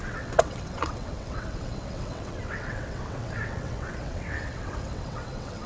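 A small firecracker lands in the bog water with a light plop a little under half a second in and fails to go off: a dud. After that only quiet outdoor ambience, with faint short animal calls.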